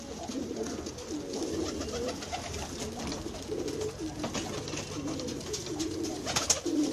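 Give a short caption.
Domestic pigeons cooing, many low coos overlapping without a break.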